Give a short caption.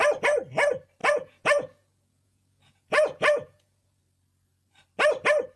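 A small short-haired dog barking in quick volleys of two to seven sharp, fairly high-pitched barks, about six volleys with short pauses between them.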